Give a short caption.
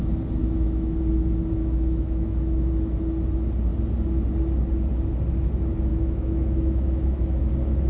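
Steady road and engine drone inside a car cabin cruising at expressway speed: a deep low rumble with a faint steady hum above it.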